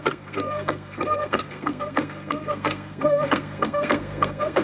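Hand-turned plastic snap-together beam engine water pump model clicking rapidly and evenly, about four to five clicks a second, as its beam, crank and pump cylinder cycle while pumping water.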